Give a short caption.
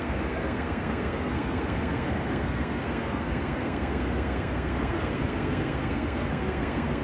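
Steady low rumbling background noise with a few faint clicks, no distinct machine or engine rhythm standing out.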